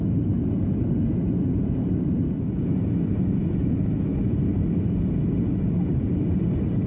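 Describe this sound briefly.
Steady cabin noise inside a Boeing 737-800 during descent: the rush of airflow and the low hum of the CFM56 turbofans, heard from a window seat beside the wing.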